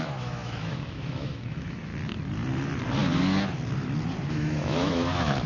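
Motocross bike engines revving hard on the track, pitch climbing and dropping with each shift and jump, swelling loudest about two and a half seconds in and again near the end.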